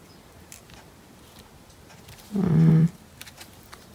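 A woman's short hummed "hmm" about two and a half seconds in, at a steady pitch, followed by faint light ticks of small paper pieces being handled.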